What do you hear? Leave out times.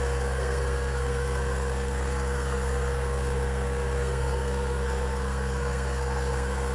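Tractor engine running steadily as it pulls a rotating-bar onion root cutter along the rows, with a steady whine above the engine note.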